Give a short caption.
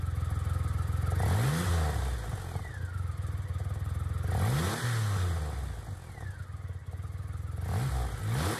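Triumph Rocket 3 Classic's three-cylinder engine blipped again and again through its stock mufflers.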